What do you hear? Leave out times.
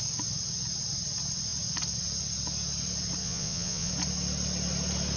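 Steady high-pitched insect chorus over a low engine hum.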